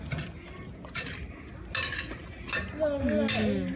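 Cutlery clinking against ceramic plates and bowls at a meal, about five sharp separate clinks.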